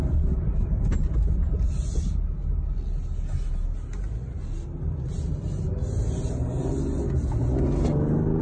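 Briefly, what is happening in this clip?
2020 Ford Explorer ST's twin-turbo V6 running as the SUV pulls away.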